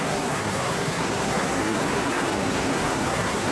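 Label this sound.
waterfall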